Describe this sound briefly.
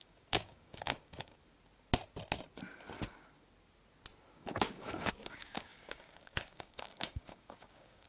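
Plastic wrapping being torn and peeled off a new DVD case.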